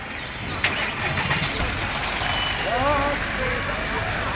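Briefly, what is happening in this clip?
Street noise with a vehicle engine running and faint voices in the background.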